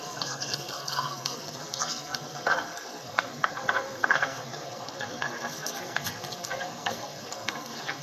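Watermelon milkshake poured from a blender jar into a glass over ice cubes: a running stream of liquid with irregular small splashes and clicks.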